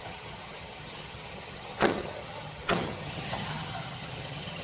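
Two car doors slammed shut, about a second apart, on a taxi, followed by the car's engine running with a low hum.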